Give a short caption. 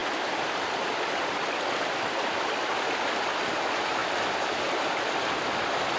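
Steady rushing of river water falling and flowing over rocks, an even unbroken wash of sound.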